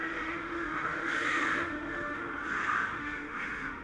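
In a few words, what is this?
crow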